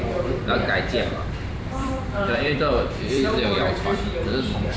Lane, Section, Luósīfú Rd, Zhongzheng District - in the coffee shop
11 November 2012, 19:34